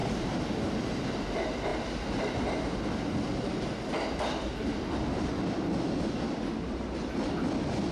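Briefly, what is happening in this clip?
Electric train gathering speed.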